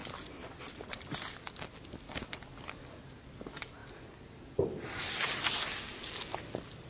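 Colour Salute firework crackling: many small sharp pops and snaps. About five seconds in comes a sudden, louder burst of hissing crackle that fades over a second or two.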